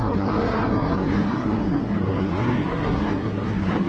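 A steady mechanical drone, like an engine running, with a low hum under a wide hiss. It comes in at the start and holds steady throughout.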